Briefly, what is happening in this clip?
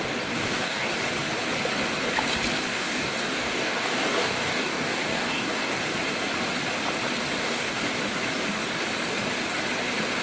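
Shallow, low-running river flowing over rocks.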